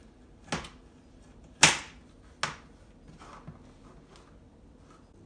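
Chef's knife chopping a block of Toblerone chocolate on a plastic cutting board: about eight irregular knocks as the blade cuts through and strikes the board, the loudest about one and a half seconds in.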